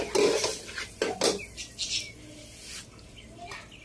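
Metal spoon knocking and scraping against a ceramic bowl and a steel pot as ginger-garlic paste is tipped in: several sharp clicks in the first second and a half, then quieter, with a few faint bird chirps.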